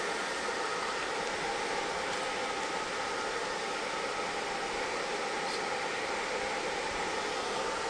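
A blower running steadily: an even rushing noise with a faint hum.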